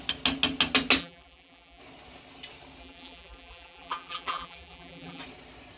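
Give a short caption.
Metal spoon clinking and tapping against a stainless-steel bowl while stirring chocolate melting with oil.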